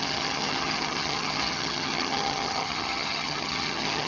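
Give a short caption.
Farm tractor diesel engine running steadily at low speed.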